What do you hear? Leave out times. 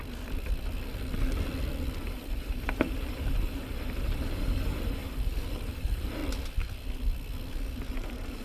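2018 Norco Range full-suspension mountain bike descending a dirt singletrack: a steady rush of riding noise with wind rumbling on the microphone and the bike rattling.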